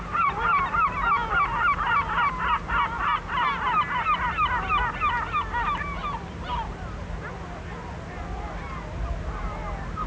São Miguel-Azores-Portugal, Lagoa do Fogo, Seaguls